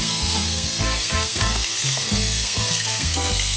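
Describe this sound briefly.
Bacon strips and halved garlic cloves sizzling steadily on a ridged grill pan over maximum heat.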